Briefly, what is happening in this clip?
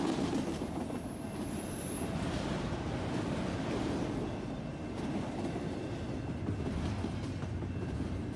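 Freight train cars rolling past: a steady rumble and clickety-clack of steel wheels on the rails, as autorack cars give way to double-stack container well cars.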